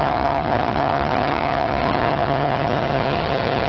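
Scania R620 truck's V8 engine and road noise heard from inside the cab while driving, a steady run with a constant whine over it; a deeper drone joins about halfway through.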